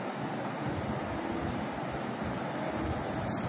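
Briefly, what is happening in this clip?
Steady rushing noise, like air blowing across a microphone, at an even level throughout.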